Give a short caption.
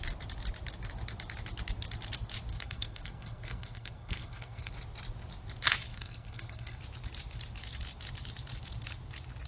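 Irregular crackling and crunching as a skink bites and chews a struggling cicada, with a few sharp louder bursts.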